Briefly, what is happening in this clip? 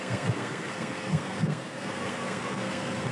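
Small 50cc motorbike engine running at steady speed while riding, with wind and road noise.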